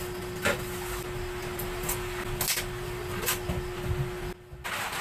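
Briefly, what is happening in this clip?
Groceries being unpacked by hand: packaging rustling and a few sharp taps and knocks as cartons and packets are set down on a cloth-covered table, over a steady low hum.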